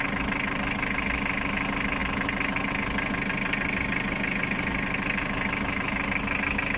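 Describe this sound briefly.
Toyota 2L four-cylinder diesel engine idling steadily with an even, rapid knock, running after a top overhaul with a replacement cylinder head and head gasket to cure overheating.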